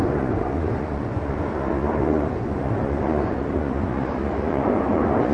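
Distant engine noise: a steady low roar that swells and eases slightly, with no distinct tones or knocks.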